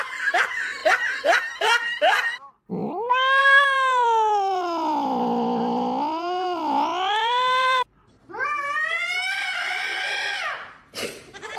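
Cats in a standoff caterwauling: one long, wavering yowl of about five seconds starting about two and a half seconds in, then, after a brief pause, a second rising yowl.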